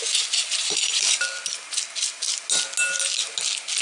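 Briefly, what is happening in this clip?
Food-prep sounds: many short, crisp snaps and tears as spring cabbage (bomdong) leaves are split apart with a small knife.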